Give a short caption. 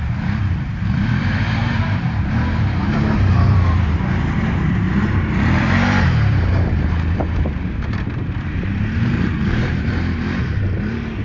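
Quad bike (ATV) engines revving up and down over and over as the machines ride.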